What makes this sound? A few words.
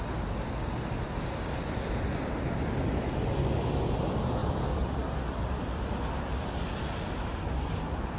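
traffic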